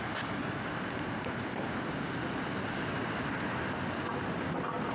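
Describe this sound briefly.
Steady outdoor background rumble.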